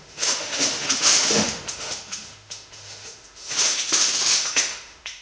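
Plastic snack wrappers crinkling as they are handled in a cardboard box and one package is pulled out, in two rustling bursts of about a second each.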